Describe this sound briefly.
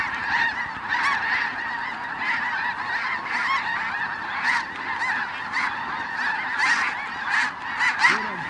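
A large flock of snow geese calling, a dense clamor of high honks.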